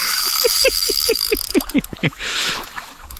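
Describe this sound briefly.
Water splashing and sloshing as a dog paddles and lunges after a hooked carp in the shallows, with scattered short clicks.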